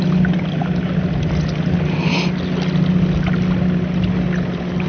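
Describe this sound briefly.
Steady low drone of a boat engine running out on the lake, over small waves lapping against the rocky shore.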